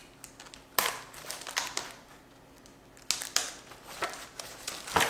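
Clear plastic packaging crinkling and plastic seed-starting tray parts being handled, in irregular crackles and clicks.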